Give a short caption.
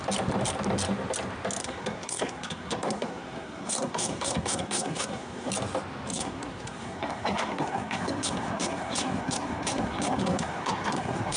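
Ratchet socket wrench clicking in quick runs as it unscrews the transit (shipping) bolts from the back of a new washing machine, with a few louder metal knocks.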